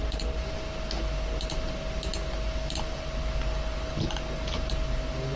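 Irregular clicks of a computer keyboard and mouse, about one or two a second, over a steady faint hum.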